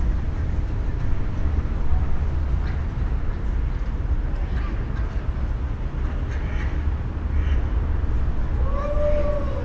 Panevėžys, Lithuania, under the bridge
Standing under the bridge
Panevėžio apskritis, Lietuva